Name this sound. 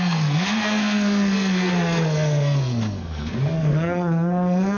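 rally car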